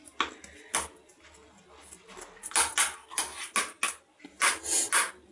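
A steel spoon scraping and clinking against a metal tray as a thick barfi mixture is spread flat: a string of short scrapes and knocks, with a lull of about a second near the start.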